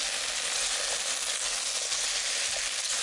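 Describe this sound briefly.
Diced pumpkin, onion, garlic and chilli sizzling in olive oil in an enamelled pot as they slow-fry, stirred with a spatula.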